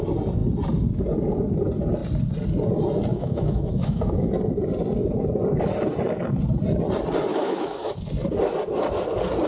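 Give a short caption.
Snowboard sliding and carving over groomed snow at speed, its base and edge scraping the surface, with wind rushing over the microphone of a rider-carried camera; a steady rush with no breaks.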